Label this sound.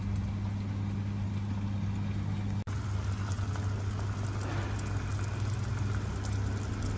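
frying pan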